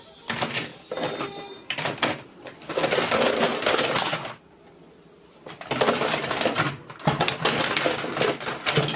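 Hard plastic toy guns clattering and knocking against each other as they are pulled out of a plastic storage box and dropped onto a pile. The clatter goes in bursts, with a short lull a little past the middle.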